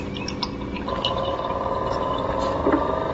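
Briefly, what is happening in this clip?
Keurig K-Supreme Plus single-serve brewer dispensing hot coffee in a thin stream over ice into a tall glass, faint dripping and trickling with small clicks.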